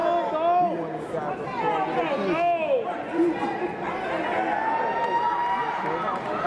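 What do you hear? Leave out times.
Boxing crowd shouting and talking over one another, many voices at once and none standing out.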